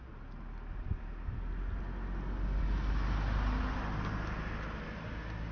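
A road vehicle driving past, its tyre and engine noise growing louder to a peak about three and a half seconds in and then fading away.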